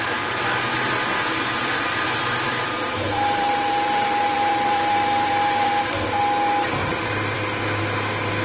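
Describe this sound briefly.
Milling machine spindle running while a boring cutter re-bores the throttle bores of a Porsche mechanical-fuel-injection manifold, with coolant spraying; a steady machine hum and whine.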